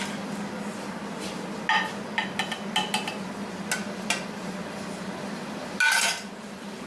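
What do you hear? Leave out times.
Metal kitchenware clattering: tongs, saucepans and utensils knocked and scraped on a stainless-steel counter and gas stove, in many irregular sharp knocks, with stirring in a saucepan. A steady low hum runs underneath.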